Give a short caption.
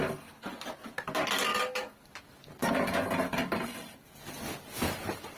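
Irregular clinks and knocks of hard objects being handled, each with a short ring.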